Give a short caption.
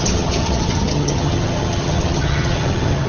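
Milking parlour machinery running with a steady hum and hiss, with no distinct knocks or changes.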